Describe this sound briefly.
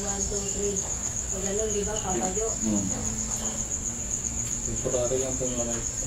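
Crickets giving a steady, high-pitched trill.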